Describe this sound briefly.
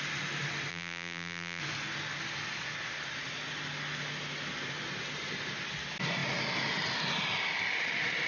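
N scale model train, an EMD E9 locomotive set with passenger cars, running on layout track: a steady rushing rattle of metal wheels on the rails with a low hum underneath.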